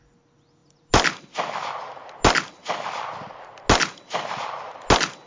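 Smith & Wesson J-frame revolver fired four times, one shot about every second and a half, each shot trailing off in a short echo.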